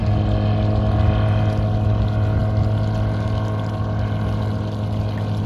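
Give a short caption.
Light seaplane's propeller engine running at full power in a steady drone as it takes off from the water and climbs away, growing gradually fainter.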